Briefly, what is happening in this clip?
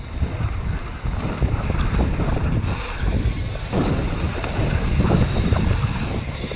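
Wind buffeting an action camera's microphone during a fast downhill mountain-bike run. Under it are a continuous rumble of tyres on gravel and frequent rattles and knocks from the bike over bumps.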